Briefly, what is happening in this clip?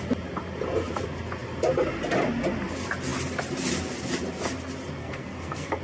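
Flower baskets and buckets being handled and set down on a hard floor: scattered knocks, clunks and rustles.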